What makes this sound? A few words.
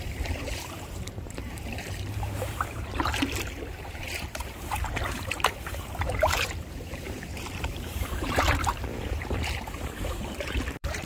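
kayak paddle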